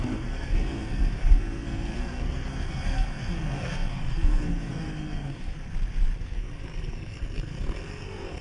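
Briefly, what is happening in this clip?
Motocross bike engine revving hard as it is ridden over the track, its pitch rising and falling again and again as the throttle is opened and closed.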